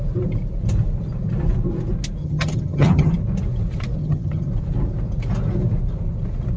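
Mahindra Bolero pickup driving, heard from inside the cab: a steady low engine and road rumble, with many small rattles and clicks from the cab.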